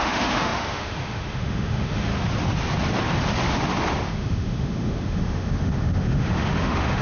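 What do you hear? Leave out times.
Surf washing ashore and wind buffeting the microphone.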